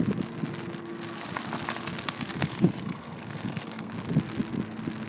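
Close rustling and soft thumps of a dog's rain coat brushing the microphone, with metal collar tags jingling for about two seconds in the middle, over a steady low hum.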